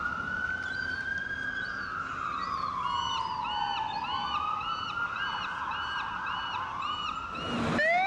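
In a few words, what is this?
siren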